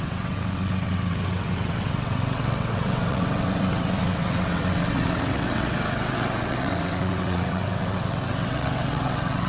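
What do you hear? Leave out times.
Riding lawn mower's engine running steadily as the mower drives across the grass, with an even engine note throughout.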